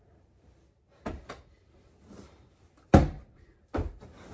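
A few dull thumps with rustling from bedding and the mattress as a comforter is grabbed and pulled off a bed. The loudest thump comes a little after the middle.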